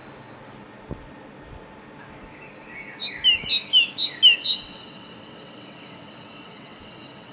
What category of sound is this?
Soundscapes > Nature